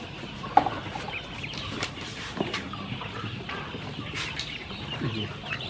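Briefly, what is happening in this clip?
A group of ducklings peeping, many quick short high chirps overlapping, with a few sharp clicks.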